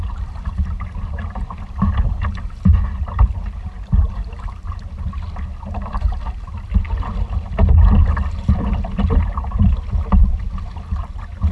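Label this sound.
kayak hull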